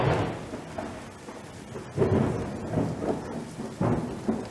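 Thunderstorm: steady rain with rolls of thunder, loudest right at the start, again about two seconds in, and again about four seconds in.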